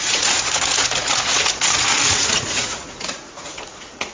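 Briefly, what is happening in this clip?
Paper wrapping being pulled off a raw fish fillet and crumpled by hand: crinkling and rustling in two spells.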